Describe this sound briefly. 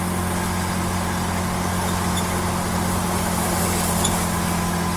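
Chrysler 251 flathead six-cylinder engine of a 1951 M37CDN army truck running steadily under way, heard from inside the cab.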